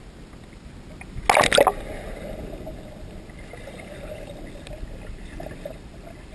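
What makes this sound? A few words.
splash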